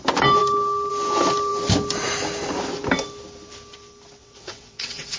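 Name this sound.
turntable platter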